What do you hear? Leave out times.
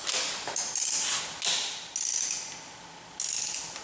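Ratchet wrench clicking in about twenty short bursts of strokes, running down the nuts on the cylinder head studs of a Mitsubishi 4G63 engine.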